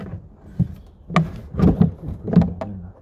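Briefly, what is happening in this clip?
Plastic beehive roof, stuck fast to the hive, being worked loose and lifted off by hand.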